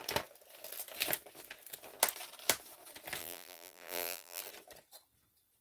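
Crinkling and tearing of a chocolate advent calendar's packaging as it is opened by hand, with irregular sharp crackles that stop about five seconds in.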